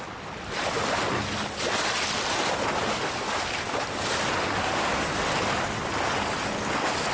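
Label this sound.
water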